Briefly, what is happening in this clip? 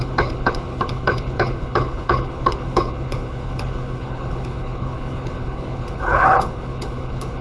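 Hot soft plastic being stirred in a glass measuring cup.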